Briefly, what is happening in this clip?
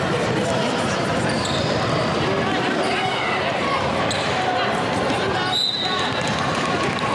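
A basketball bouncing on a hardwood gym court during play, among the shouting voices of players and spectators in the gym.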